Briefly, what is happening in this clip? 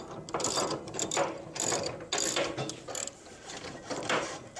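Motorcycle scissor jack being cranked up by hand, a ratcheting clicking in quick repeated strokes that lifts the rear wheel off the ground.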